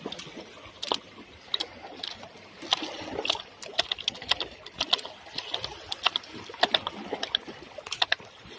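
Freshly caught Atlantic mackerel flapping against each other and the surface they lie on, making irregular quick taps and slaps that come thickest in the middle.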